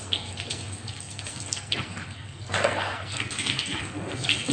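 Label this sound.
spray gun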